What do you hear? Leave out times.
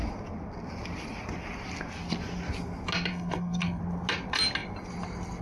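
Steel engine parts clinking and clattering against each other as a broken connecting rod is worked loose from the crankshaft of a seized 1.6 GDI engine.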